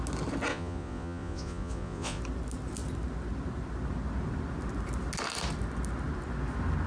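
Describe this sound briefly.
Small handling noises of rhinestone craft work with the glue tube and pick tool: a few light clicks.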